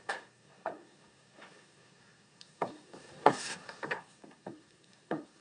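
Irregular knocks, clicks and rubbing of handling noise as the recording camera is picked up and moved, with the sharpest knock about halfway through.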